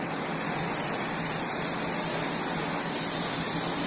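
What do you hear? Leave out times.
A steady, even hiss like static, with no distinct events.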